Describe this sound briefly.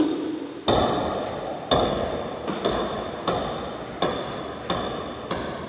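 Table tennis rally: a celluloid ping-pong ball clicking off the paddles and the table, each hit with a short echo.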